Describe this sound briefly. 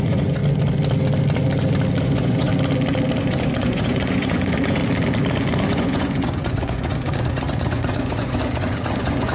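Chevrolet Chevelle SS 396's V8 exhaust running, rising and falling in pitch as the car pulls away and drives off.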